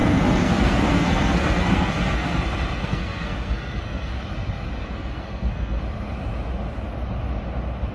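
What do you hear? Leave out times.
An electric commuter train running past on the rails.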